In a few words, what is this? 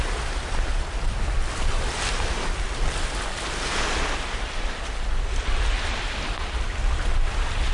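lake waves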